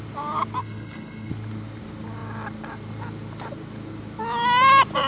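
Backyard hens clucking with short calls as they peck flaxseed from a hand. About four and a half seconds in, one hen gives a louder, longer run of complaining calls.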